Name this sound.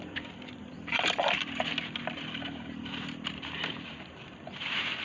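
plastic bag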